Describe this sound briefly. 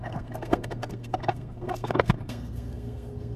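Quick, irregular light clicks and taps of a car amplifier's metal cover and its small Torx screws being handled as the cover is taken off.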